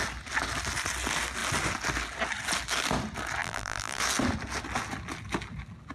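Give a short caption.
Plastic bubble wrap around a parcel crinkling and rustling as it is handled and unwrapped by hand: an uneven stream of sharp crackles with a couple of short pauses.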